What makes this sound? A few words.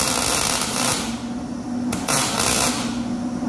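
welder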